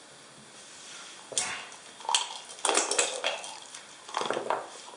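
Backgammon play: a checker set down on the board, then dice clattering as they are gathered, shaken in a dice cup and rolled onto the board, in several short bursts of clicks that stop a little after the middle.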